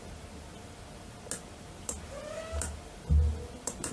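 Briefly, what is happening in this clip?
A handful of short, sharp clicks at irregular intervals, about seven in all, in a quiet small room.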